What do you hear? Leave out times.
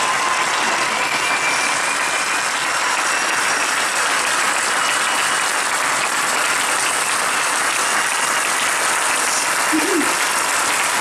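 A large outdoor crowd applauding steadily for a long stretch, with a few faint shouts mixed in.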